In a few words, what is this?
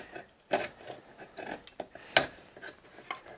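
carving knife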